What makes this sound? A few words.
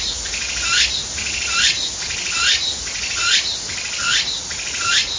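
insect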